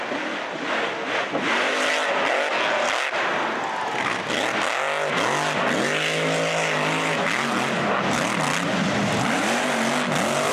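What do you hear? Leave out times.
Mega truck engine racing hard, its pitch climbing and falling again and again as the driver revs up through the dirt course.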